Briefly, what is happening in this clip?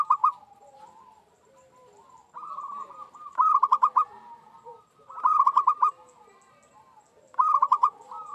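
Zebra dove (perkutut) singing.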